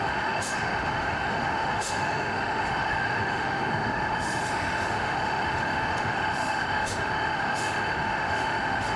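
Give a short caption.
Hong Teng HST-300 meat slicing machine running: its motor and spinning disc blade give a steady, loud, high whine.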